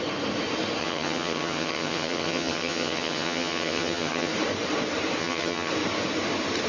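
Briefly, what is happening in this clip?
Two coupled Régio 2N (Z 56500) double-deck electric multiple units moving through a station, with a steady rumble of wheels and running gear that grows slightly louder.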